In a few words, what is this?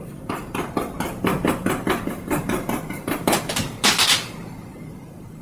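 paintbrush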